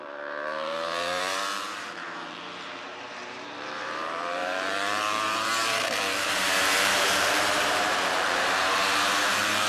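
Moto3 racing motorcycles' 250 cc single-cylinder four-stroke engines running at high revs, their pitch rising and falling through gear changes as the bikes go past. From about three and a half seconds in, several bikes sound together and grow louder, loudest in the second half.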